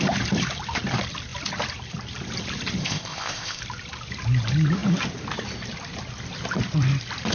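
Water splashing and sloshing in a plastic kiddie pool as two young malamute-wolf hybrid dogs move about in it, over a steady trickle of water. Short sharp splashes come throughout, the loudest near the end.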